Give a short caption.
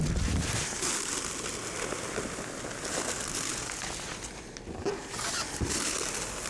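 Inflated rubber balloons squeaking and rubbing against each other and the pot as they are crammed into a pot of boiling liquid nitrogen.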